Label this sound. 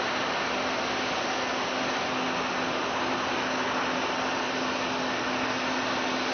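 machinery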